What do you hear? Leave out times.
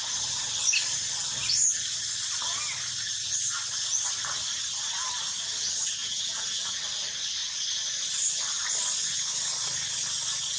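Forest ambience: a steady high drone of insects.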